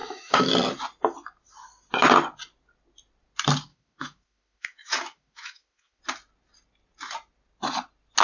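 Plastic screwdriver housing parts and hand tools being picked up, shifted and set down on a wooden workbench: a string of irregular clicks and knocks, the loudest about two seconds in and again near the end.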